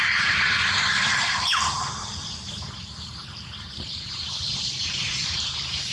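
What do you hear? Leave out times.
Outdoor forest ambience: a steady high insect hiss that swells and fades, with a few sharp clicks and a couple of short falling chirps.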